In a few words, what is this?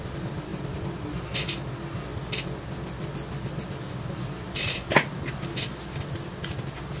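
pencil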